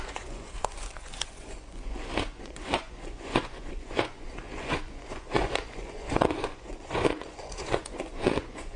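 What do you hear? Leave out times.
Big mouthfuls of crushed ice being bitten and chewed, a dense, continuous run of crisp crunches and crackles picked up close by clip-on microphones.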